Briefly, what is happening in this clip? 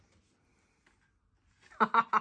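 Wrapping paper rustling as a present is unwrapped.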